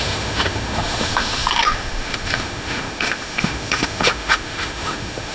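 Handling noises: a run of small clicks and taps, most between about one and a half and five seconds in, as things are handled by hand.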